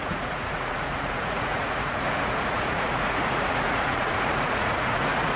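A steady rushing noise that grows gradually louder.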